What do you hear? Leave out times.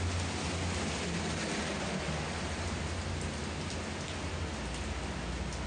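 Steady rain falling, an even hiss.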